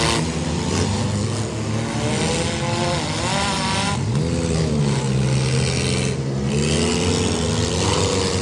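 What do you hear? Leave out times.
Several stock car engines revving at once, their pitches rising and falling over and over as the cars accelerate, back up and ram each other in a demolition derby.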